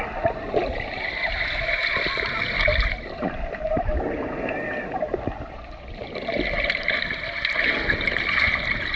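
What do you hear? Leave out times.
Muffled underwater sound picked up by a submerged camera: a steady rush of water with scattered low knocks and gurgles as the swimmer moves through the water.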